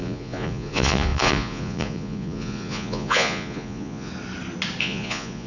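Wooden interior door being opened by its knob: two loud knocks just over half a second in, another about three seconds in, and a few light clicks near the end.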